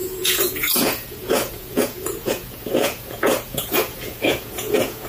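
Crisp potato chip topped with chunks of cheese being bitten and chewed: a sharp crunch about half a second in, then a run of smaller crunches about two a second.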